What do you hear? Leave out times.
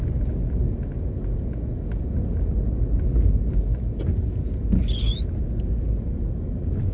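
Steady low rumble of a car's engine and tyres on the road, heard from inside the cabin while driving slowly.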